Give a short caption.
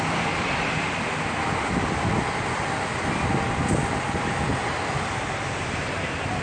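City street traffic and a bus engine running, heard from the open top deck of a moving sightseeing bus: a steady, loud wash of road noise.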